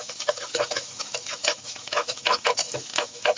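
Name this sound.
spatula stirring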